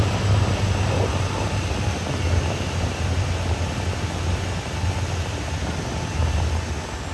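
CAT D6R XL crawler bulldozer's diesel engine running steadily as the machine tracks away, a low drone that fades slightly toward the end.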